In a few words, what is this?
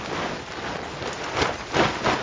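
tent fabric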